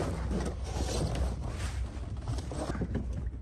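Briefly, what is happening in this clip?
Rustling and handling of camping gear and tent fabric as someone rummages at a tent entrance, with a few sharp knocks.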